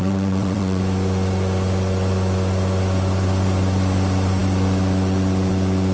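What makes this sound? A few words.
aircraft cabin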